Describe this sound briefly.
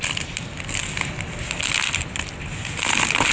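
Dry red earth being crumbled by hand, the gritty clumps crunching and pattering onto a piece of cardboard and into the heap.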